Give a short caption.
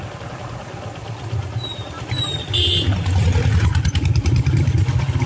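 Steady engine hum and road noise from a vehicle driving along a paved road.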